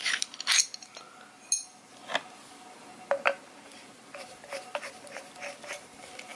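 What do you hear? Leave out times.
Tripod quick release plate being handled and threaded onto the bolt in a galvanized pipe cap: irregular small clicks, knocks and light metallic clinks.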